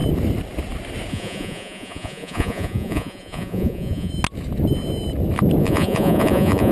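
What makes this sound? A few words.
wind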